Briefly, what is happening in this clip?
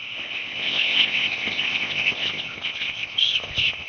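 A shed full of young chicks peeping, many short high cheeps overlapping into a steady chorus.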